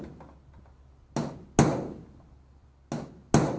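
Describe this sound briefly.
Hammer striking a punch held against the rivets of a school bus's window frame, driving out rivets whose heads have been ground off.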